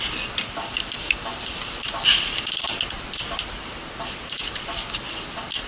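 Scattered sharp metallic clicks and clinks of a caliper spreader tool and other metal tools being handled at a car's front brake caliper, bunched into a few quick clusters.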